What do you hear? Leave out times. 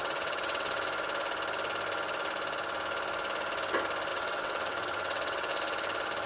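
Super 8 film projector running.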